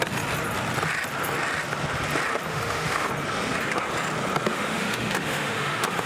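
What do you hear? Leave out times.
Skateboard wheels rolling over rough concrete in a steady gritty roar, broken by a few sharp clacks of a board popping and landing.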